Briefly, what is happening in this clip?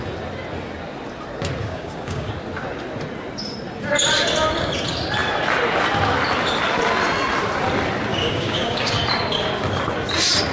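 Basketball game sounds on a hardwood court: a ball bouncing during live play, with voices in the gym.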